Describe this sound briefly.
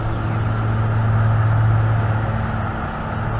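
Steady low hum of a distant engine, swelling a little louder and fading back several times, over a background hiss.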